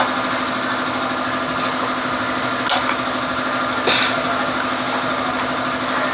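A wrench working on a motorcycle's front axle fittings: a few light clicks, one sharp click about two and a half seconds in, and a softer one a second later. A steady low hum runs underneath.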